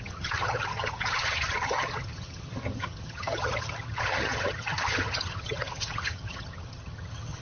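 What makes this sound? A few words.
water splashing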